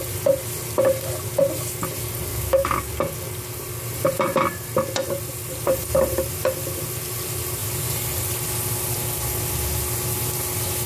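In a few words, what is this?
frying onions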